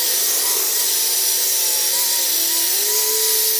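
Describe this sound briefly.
A power tool cutting through the metal headlight bar: a steady harsh cutting noise with a wavering motor whine.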